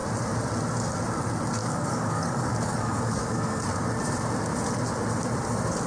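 Steady rain falling, an even hiss with faint scattered drip ticks, and one sharp click just after the start.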